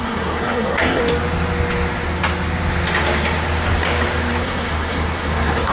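Hydraulic excavator's diesel engine running steadily with a low hum. A few sharp knocks or clanks sound over it, the loudest about half a second in.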